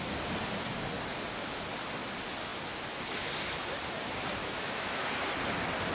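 Rough sea surging, a steady rush of waves with wind on the microphone, swelling louder near the end.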